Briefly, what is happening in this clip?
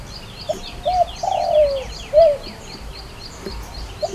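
Doves cooing.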